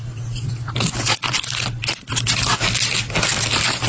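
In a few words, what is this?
plastic wrapper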